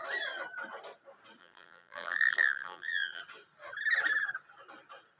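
Black-capped lory calling: a gliding squawk about half a second in, then two loud, harsh screeches, with a short falling whistle between them.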